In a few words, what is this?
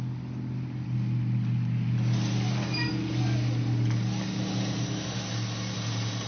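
motor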